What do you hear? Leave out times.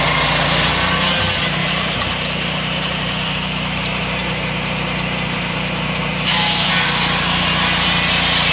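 Lucas Mill portable swing-blade sawmill: its engine running steadily at full speed while the circular blade cuts along a log, taking off a slab.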